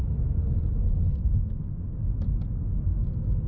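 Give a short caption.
Steady low road and engine rumble of a car driving.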